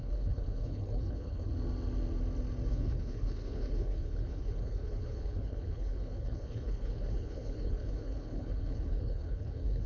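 Racing kart engine running on track, heard from the driver's seat, a steady drone with small rises and dips in pitch.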